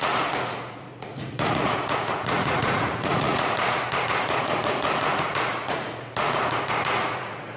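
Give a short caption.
Kitchen knife rapidly mincing pressed garlic cloves on a plastic cutting board.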